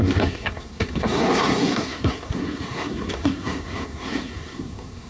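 Handling noise from a valve radio's cabinet and chassis being put together: a quick run of sharp knocks and clicks at the start, a brief scrape, then scattered clicks.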